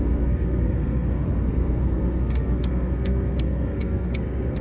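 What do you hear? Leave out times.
Car cabin noise while driving: a steady low rumble of engine and tyres on the road.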